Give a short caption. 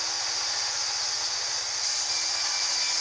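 Sawmill band saw running and cutting through rain tree timber: a loud, steady high-pitched whine and rasp of the blade in the wood, unbroken throughout.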